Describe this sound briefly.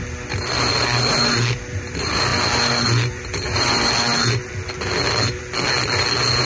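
Cordless brushless rotary tool with a long carbide burr grinding the aluminium port of a Predator 212 cylinder head in sweeping passes.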